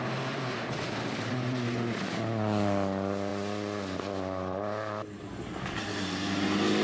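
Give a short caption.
Rally car engines revving hard and changing gear as the cars race past at speed, pitch climbing and dropping with each shift. Several passes follow one another.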